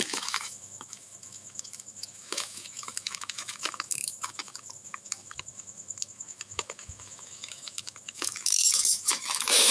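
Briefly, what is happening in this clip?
Plastic shipping envelope crinkling and rustling in intermittent bursts as it is handled and torn open.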